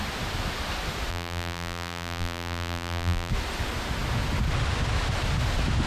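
Steady rushing noise with wind buffeting the microphone in low thumps, heavier in the second half.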